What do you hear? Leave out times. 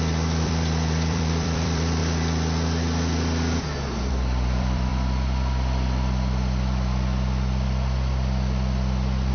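Fendt 820 Vario tractor's Deutz six-cylinder diesel engine running steadily.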